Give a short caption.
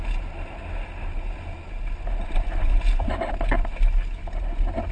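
Downhill mountain bike ridden fast down a dirt trail, heard from a helmet-mounted camera: a steady rumble of wind on the microphone and tyres on dirt, with the bike rattling over bumps and a few sharp knocks from harder hits.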